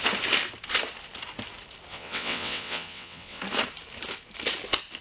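Plastic wrapping and cardboard rustling and crinkling in irregular bursts, with light clicks and knocks, as shrink-wrapped bundles of arrow shafts are dug out of a cardboard box.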